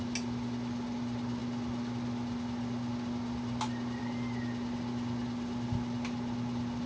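Steady low electrical hum, with a few light clicks as multimeter test probes touch the amplifier's circuit board.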